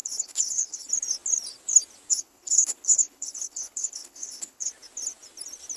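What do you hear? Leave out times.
Nestling songbirds begging from the nest.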